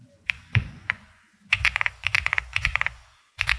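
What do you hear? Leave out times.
Xinmeng M87 Pro mechanical keyboard with Z1 switches being typed on.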